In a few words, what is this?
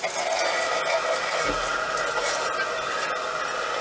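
tap water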